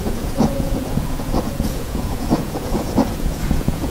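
Pen writing by hand on a paper worksheet: faint, scratchy strokes and small ticks as a couple of words are written out.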